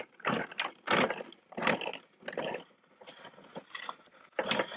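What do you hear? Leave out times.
Early-1900s James Swan cast-iron beam drill (boring machine), hand-cranked, its auger bit boring into a wooden beam: a dense run of quick cracks and scrapes as the bit cuts out chips.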